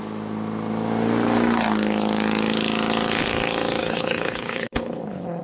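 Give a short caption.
A Ford F-350's 7.3-litre Powerstroke turbo-diesel accelerating past on the road, a high turbo whistle rising as it comes.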